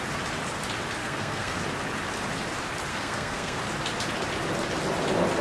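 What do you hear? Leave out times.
Heavy rain falling steadily.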